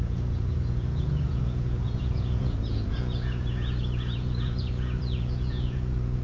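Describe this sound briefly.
Hummingbird wings humming steadily as it hovers at the feeder, with small shifts in pitch.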